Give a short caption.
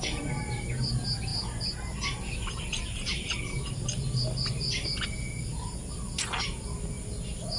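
Birds.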